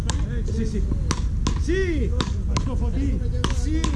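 Wooden beach-racket paddles hitting the ball back and forth in a rally: a string of sharp knocks, several in quick succession, roughly every half second to second.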